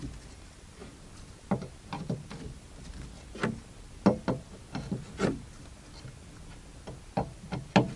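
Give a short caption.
Four-way cross wheel brace on a trailer wheel's nuts: irregular metallic clicks and knocks as the brace is fitted to each nut and the nuts are nipped up, over a steady background hiss.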